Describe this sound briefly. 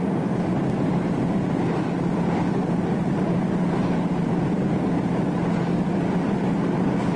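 Engine and road noise inside a moving car's cabin: a steady drone with a low hum.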